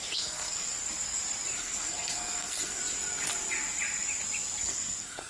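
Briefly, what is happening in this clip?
Tropical forest ambience: a steady high-pitched insect drone, with a few short bird calls and scattered sharp clicks.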